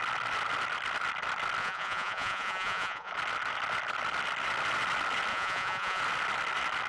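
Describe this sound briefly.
ATV (quad) riding along a rough dirt trail.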